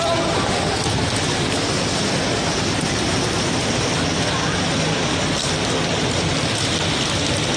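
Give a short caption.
Steady outdoor background noise with indistinct voices of people nearby and a few faint clicks.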